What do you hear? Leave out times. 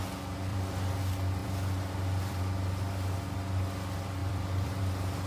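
Motorboat engine running at a steady low pitch, with wind and water noise against the hull.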